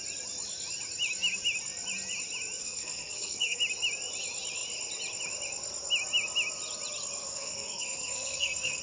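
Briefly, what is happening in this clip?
Rain forest ambience: a steady high-pitched insect drone.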